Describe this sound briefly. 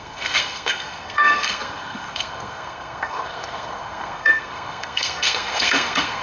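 New brake pads being pushed into a Renault Master's rear brake caliper: scattered metal-on-metal clinks and taps from the pad backing plates against the caliper.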